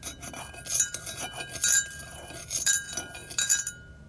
Spoon in mug; close
Metal spoon stirring in an empty mug
metal, mug